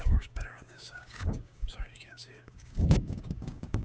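Close-miked whispering over the handling of a sheet of white paper, with low thumps and a louder rustle of the paper about three seconds in.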